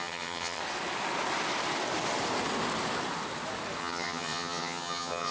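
Rushing road noise swells and fades over about three seconds, with people's voices near the end.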